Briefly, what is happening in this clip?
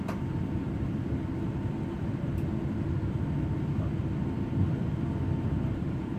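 Inside a Boeing 787 Dreamliner's cabin while it taxis: a steady low rumble of the engines at taxi power and the wheels rolling on the taxiway, with a faint steady hum. A few light clicks are scattered through it.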